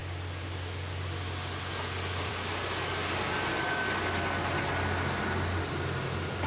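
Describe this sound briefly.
PESA ATR 220 diesel multiple unit passing close by: a steady low diesel drone with the rush of wheels on the rails.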